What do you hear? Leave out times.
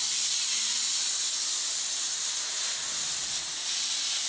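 Truck-mounted carpet-cleaning wand spraying hot water and vacuuming it back up as it is pushed across carpet: a steady loud hiss of steam and suction over the low drone of the truck-mount unit.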